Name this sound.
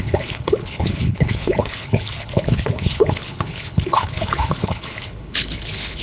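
pouring water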